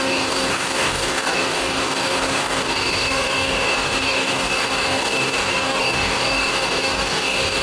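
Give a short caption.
Bosch EasyAquatak 120 electric pressure washer running steadily, its pump motor whining over the hiss of the water jet spraying into carpet.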